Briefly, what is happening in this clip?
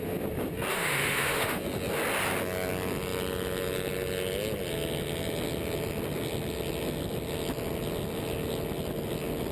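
Motorcycle engine running hard at speed, its pitch slowly climbing as it accelerates, with steady wind rush and several gusts of wind buffeting the microphone.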